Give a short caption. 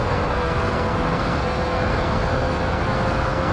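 Formula Vee race car's 1200cc Volkswagen air-cooled flat-four engine running hard at near-steady revs, heard onboard under a constant rush of noise. The engine note drifts only slightly in pitch over long stretches.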